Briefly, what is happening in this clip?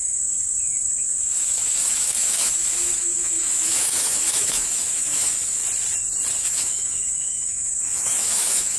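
A steady high-pitched insect drone.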